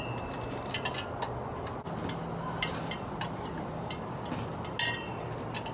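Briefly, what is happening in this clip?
Phillips screwdriver driving screws into a patio heater's metal base plate: irregular light metallic clicks and ticks, about a dozen, one with a brief ringing clink, over steady low background noise.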